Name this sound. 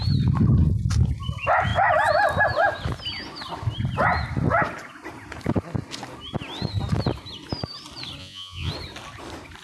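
goat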